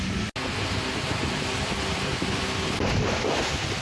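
Steady low background hum and hiss, cut off for an instant about half a second in. About three seconds in, louder rough handling noise on the microphone begins.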